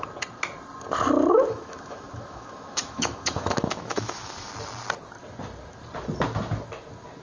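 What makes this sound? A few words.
cat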